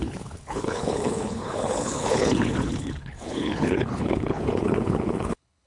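Rough, drawn-out Bigfoot-style roaring growls, broken by short pauses about a second and nearly three and a half seconds in, cutting off abruptly about five and a half seconds in.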